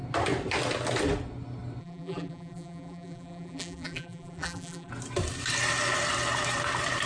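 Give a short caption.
Beef sizzling in a pot on the stove as it is stirred with a wooden spoon, with clicks and scrapes of the spoon against the pot.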